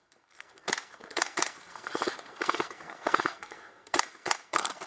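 Airsoft guns firing: a string of sharp, irregular shots, some single and some in quick pairs and short bursts.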